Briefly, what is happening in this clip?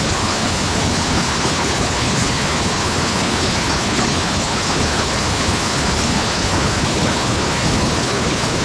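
Mountain river and waterfall in heavy flow: a loud, steady, even rush of water.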